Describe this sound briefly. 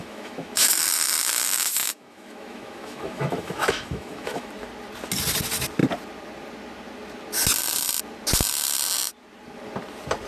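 MIG welder laying tack welds on a steel exhaust pipe: several short crackling bursts of arc.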